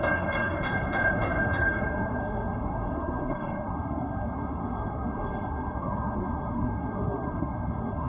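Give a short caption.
Wind buffeting the microphone with a steady rush and low rumble.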